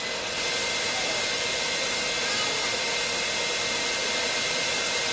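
A motor running steadily at constant speed: a continuous hiss with a fixed whine. It starts abruptly and cuts off suddenly at the end.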